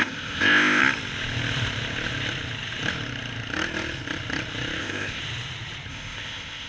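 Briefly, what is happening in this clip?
Yamaha WR450F single-cylinder four-stroke dirt bike engine under way across sand. It climbs in revs.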